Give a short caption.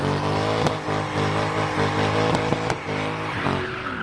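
Ford Mustang with Roush badging doing a burnout: the engine revs up and is held high while the rear tyres spin and squeal.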